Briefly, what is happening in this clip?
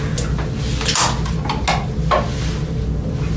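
Sharp metallic clinks and clacks of an aluminium drink can being handled.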